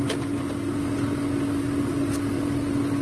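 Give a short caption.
A steady machine-like hum holding one pitch, with a few faint light clicks scattered through it.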